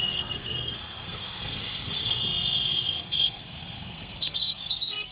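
Heavy road traffic of motorcycles and other vehicles: a steady low engine and road rumble, with high-pitched horn tones sounding for a few seconds early on and short repeated toots near the end, and crowd voices in the background.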